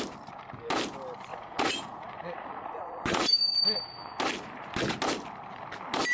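Rifle fire on a range: about eight sharp shots at irregular spacing, some louder and nearer than others. Two of the loudest, about three and six seconds in, are each followed by a brief high ringing tone.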